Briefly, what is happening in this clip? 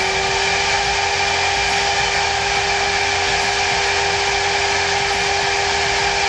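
CNC router spindle driven by a Huanyang VFD, whining at high speed.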